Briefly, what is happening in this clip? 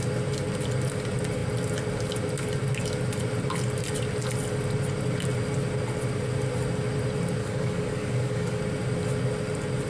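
Kitchen range hood fan running with a steady hum, under the soft squelch of curry roux being stirred into a saucepan of simmering potato water with chopsticks. Now and then the chopsticks click lightly against the pan.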